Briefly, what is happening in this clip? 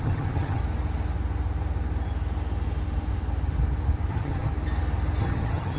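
Station platform ambience: a steady low rumble.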